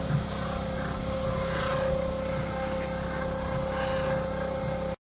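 Small electric cement mixer running, its drum turning a batch of cob (earth, water and straw): a steady motor hum with one constant tone. It cuts off suddenly near the end.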